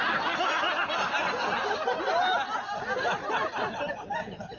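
Audience laughter from many people at once, slowly dying away and fading out just before the end.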